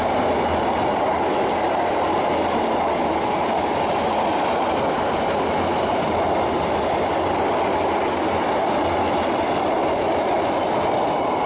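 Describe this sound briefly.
A freight train of empty double-deck car-carrier wagons rolls past at speed.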